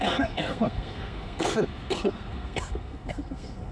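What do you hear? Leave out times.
A low, steady background.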